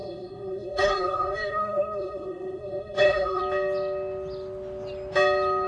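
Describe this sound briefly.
A single church bell tolling.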